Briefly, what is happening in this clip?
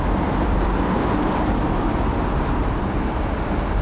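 Road traffic on a city street.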